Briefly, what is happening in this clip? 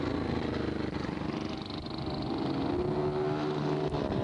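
Dirt-track racing motorcycles racing past, their engines revving up and down again and again as the riders slide through the bends.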